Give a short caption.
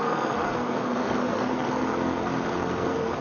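Toyota BJ40 Land Cruiser's diesel engine heard from inside the cab while driving, its pitch climbing and falling with the revs.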